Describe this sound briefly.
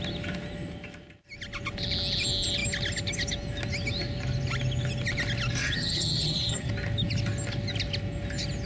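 Small finches, common linnets among them, chirping busily in quick short calls, with two brief buzzy trills, over a faint steady hum.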